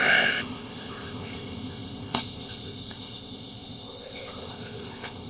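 Steady high-pitched chorus of insects. A short burst of a person's voice comes just after the start, and a single sharp click comes about two and a half seconds in.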